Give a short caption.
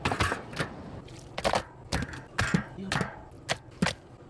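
Kitchen knife chopping on a wooden cutting board.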